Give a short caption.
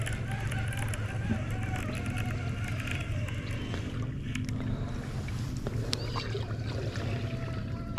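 Steady low hum of a bow-mounted electric trolling motor pushing a small fishing boat.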